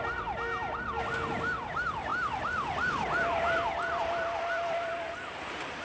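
Emergency vehicle sirens on a fast yelp, the tone sweeping up and down about two to three times a second, with a second, steady siren tone sounding alongside it for a while.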